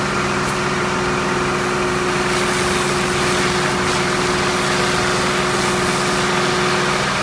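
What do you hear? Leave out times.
FMC LMD2000 aircraft deicer truck running steadily.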